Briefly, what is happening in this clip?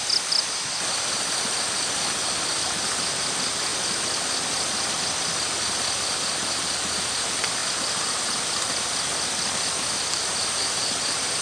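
Insects chirring steadily.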